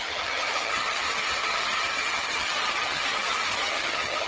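Hot-air brush (round-bristle brush dryer) blowing steadily, a rush of air with a faint high whine riding on it.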